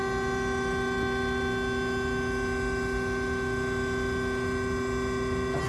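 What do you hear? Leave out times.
The hydraulic pump of a Marvel vertical band saw humming steadily while the column is driven forward.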